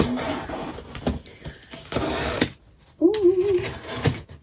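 Box cutter slicing through packing tape on a cardboard box, with rasping and scraping as the blade and tape drag along the cardboard. A brief wavering squeak about three seconds in.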